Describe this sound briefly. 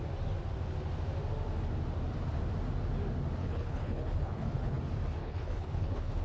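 Steady rumble of a Thames river cruise boat under way, its engines and churning stern wake heard together with wind buffeting the microphone.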